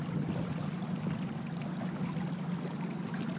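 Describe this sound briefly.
Water rushing and splashing against a moving boat's hull, steady throughout, over a constant low hum.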